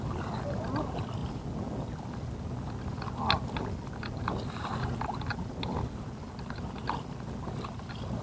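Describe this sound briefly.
A small fishing boat on open water: a steady wash of water and wind, with scattered light clicks and knocks from the rod, reel and boat as a hooked fish is reeled in.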